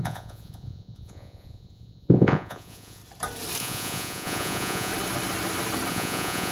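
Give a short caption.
A metal lathe runs steadily while a twist drill held in a Jacobs No. 500 keyless chuck in the tailstock bores into the spinning metal workpiece.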